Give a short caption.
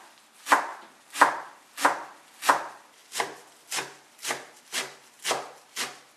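Chef's knife chopping a pile of fresh herbs on a wooden cutting board.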